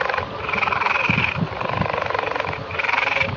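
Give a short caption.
Cheetah call, a rapid buzzing, rattling pulse in about four bouts separated by short breaks.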